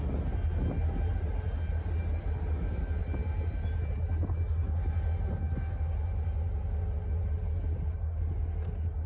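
Freight diesel-electric locomotives passing close and pulling away, their engines making a steady, loud low drone over wheels rolling on the rails, with faint thin squealing tones above.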